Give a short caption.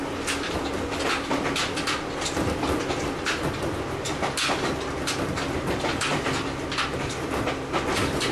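Cabin running sound of an Ohmi Railway 800 series electric car (motor car MoHa 1809) under way.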